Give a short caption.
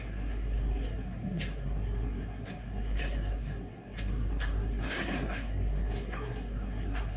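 Hand-eating sounds: fingers squishing and mixing rice with egg fry and curry on a metal plate, and mouth sounds of biting and chewing, with many short wet clicks and smacks. A steady low hum runs underneath.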